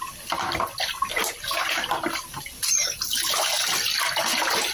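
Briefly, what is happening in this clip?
Water running from a kitchen tap into a sink while dishes are washed and rinsed.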